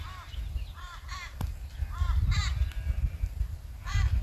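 Crows cawing: about six short, arching caws in a loose series, several in pairs, over a low background rumble.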